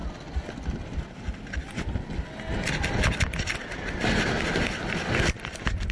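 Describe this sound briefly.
Roller coaster car rattling and clattering along its steel track at speed, with wind buffeting the microphone and many sharp knocks from the car and lap bar.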